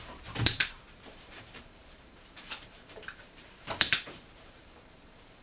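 A dog-training clicker clicked twice, about three seconds apart, each a quick double click. It marks the dog touching the trainer's hand with its nose, the signal that a treat follows.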